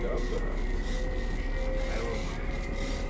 On the ride back to the main station there are no anouncements of the stations made. I never experienced that. Perhaps there were not enough people entering and leaving the S-Bahn. Only the main station is anounced. Leaving to the main station, walking through the large hall that leads to the tracks, walking to the escelator...